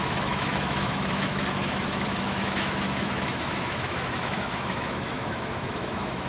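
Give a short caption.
Cashew colour sorter running: a dense rattling clatter of cashew kernels sliding down the chute and pouring into the bin, over a steady machine hum.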